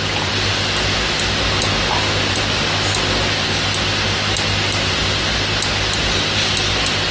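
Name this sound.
mouse click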